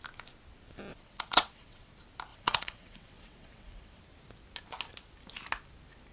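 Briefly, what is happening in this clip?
Close handling of lipstick tubes and a small metal spatula.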